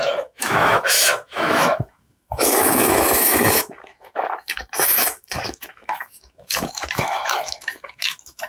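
Slurping kalguksu noodles in broth off a spoon: a few short slurps, one long loud slurp of over a second near the middle, then another short one. After it come many small wet mouth sounds of chewing.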